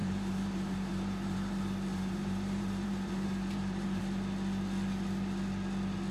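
Steady low electrical hum, one even tone with its overtones, holding level throughout.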